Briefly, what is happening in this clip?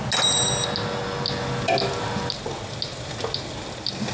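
BALMUDA toaster at work: sharp clicks and knocks as the door is shut and the timer dial turned.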